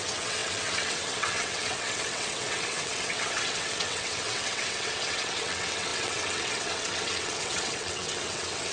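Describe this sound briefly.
12,000-volt electrical discharge from a high-voltage transformer's copper electrodes, sizzling and crackling steadily as it burns a Lichtenberg figure into electrolyte-soaked wood.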